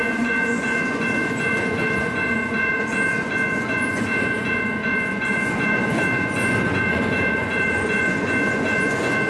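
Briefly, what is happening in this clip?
Double-stack intermodal freight cars rolling past close by: a loud, steady rumble and clatter of steel wheels on rail, with several steady high-pitched tones ringing over it.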